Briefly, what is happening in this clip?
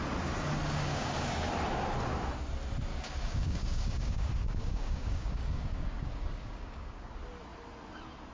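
Town street traffic: several cars pass one after another, each swelling and fading over a steady road-noise background.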